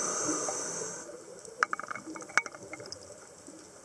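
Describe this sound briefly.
A scuba diver breathing through a regulator underwater.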